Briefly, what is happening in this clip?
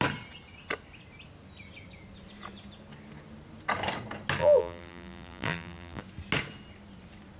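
Basketball bouncing on a concrete driveway: scattered single bounces.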